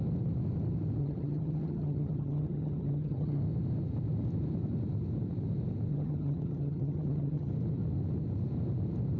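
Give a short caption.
Steady cabin noise of a Boeing 747-8 on final approach with its flaps extended: airflow and engine noise heard through the fuselage as a deep, even rumble with a faint high whine above it.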